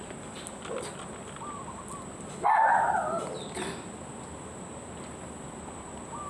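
A dog barks once, loudly, about three seconds in.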